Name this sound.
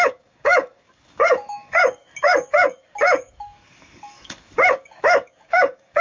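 dog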